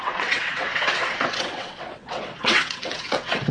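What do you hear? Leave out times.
Kittens playing and being handled: irregular rustling, scratching and crinkling of toys and a cardboard box, with scattered sharp clicks.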